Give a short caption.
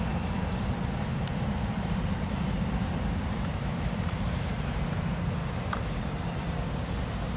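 Freight trains rolling past. First there is a steady low rumble.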